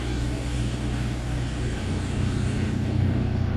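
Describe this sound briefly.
Freshly rebuilt Jeep Wrangler 2.5-litre four-cylinder engine idling steadily and smoothly, with the light clicking of its fuel injectors, like a little sewing machine.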